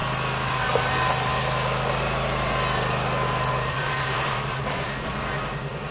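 Scag Tiger Cat zero-turn mower's engine running steadily while its front-mounted blade pushes gravel and soil.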